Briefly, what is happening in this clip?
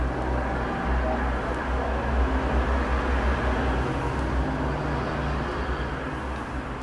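Steady low hum and hiss of indoor background noise.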